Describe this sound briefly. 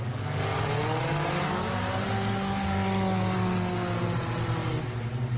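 Engines of several figure-8 derby cars racing on a dirt track, repeatedly revving up and dropping back in overlapping waves of rising and falling pitch over a continuous low rumble.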